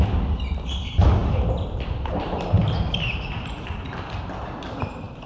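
Table tennis point in a large sports hall: a few sharp ball clicks, then a sudden burst of loud noise with heavy thuds about half a second in, dying away over the next few seconds.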